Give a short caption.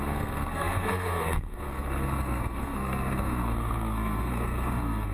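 Honda CR250 single-cylinder two-stroke dirt-bike engine running under way, heard from on the bike.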